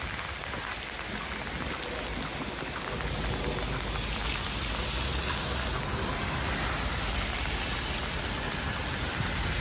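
Steady rain falling, with a fine patter of drops hitting surfaces. A low rumble comes up about two and a half seconds in and continues under the rain.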